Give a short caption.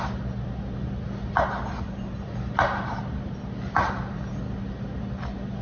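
Broad cleaver-style knife slicing sausages into rounds, its blade tapping down onto a plastic cutting board.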